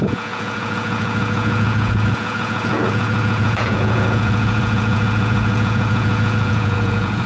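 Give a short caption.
Pickup truck engine idling steadily, left running to recharge its battery after a week of sitting.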